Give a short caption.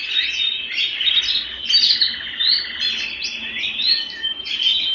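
Domestic canaries singing: a continuous run of rapid trills and chirps, with a few held whistled notes.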